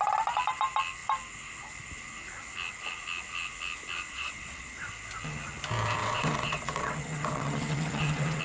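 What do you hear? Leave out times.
Night-time ambience: faint insects chirping steadily.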